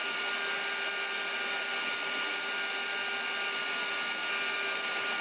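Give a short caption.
Router spindle running at high speed with its bit cutting into a log: a steady whine of several held tones over the continuous hiss of the cut.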